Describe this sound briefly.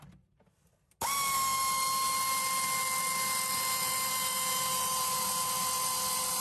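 Power tool spinning out the rear brake caliper bracket bolts.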